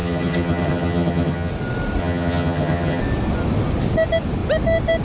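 Steady wind buffeting the microphone, and from about four seconds in a metal detector sounds two short, mid-pitched beeps over a buried target, a signal that sounds like a penny.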